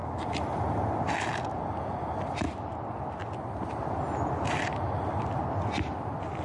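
Clothing swishing twice as arms whip through fast martial-arts strikes, with two sharp impacts from a slap or stamp, over a steady background hiss.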